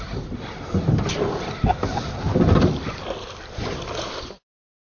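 Water splashing and handling noise in a small boat while a hooked musky is fought on rod and reel, with a few sharp knocks. The sound drops out to silence for a moment near the end.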